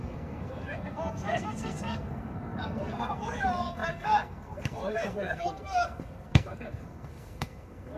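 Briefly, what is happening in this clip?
Footballers shouting to each other across a floodlit artificial-turf pitch during play, over a low steady rumble.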